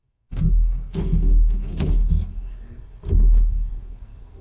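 Knocks and clunks of a wood stove's metal door being picked up and handled, with a heavy thump about three seconds in.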